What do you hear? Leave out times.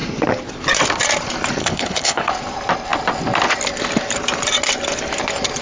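Aluminium stepladder being climbed and a wooden lap fence panel being lifted up out of the slots of its concrete posts: a run of irregular clanks, knocks and rattles.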